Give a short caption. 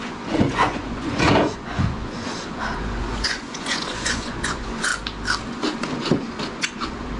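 Close-miked chewing and mouth sounds of a person eating by hand.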